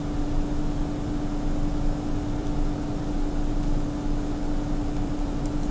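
Steady room hum with one constant low tone under a hiss, machine-like and unchanging, with a couple of faint ticks near the end.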